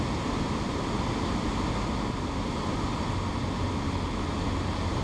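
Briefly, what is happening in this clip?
Cessna 152's four-cylinder Lycoming engine and two-blade propeller droning loudly inside the cockpit in flight.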